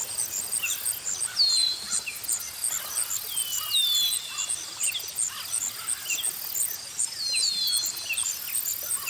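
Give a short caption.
Pond-side nature ambience.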